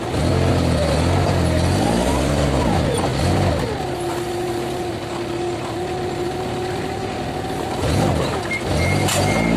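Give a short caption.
Forklift engine revving up and falling back several times as the hydraulic levers are worked.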